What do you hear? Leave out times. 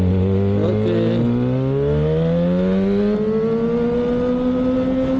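Sport motorcycle engine heard from on the bike while riding.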